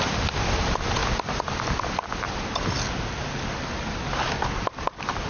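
Large knife chopping on a round wooden chopping block: a series of sharp knocks, a quick irregular run in the first two seconds and another near the end.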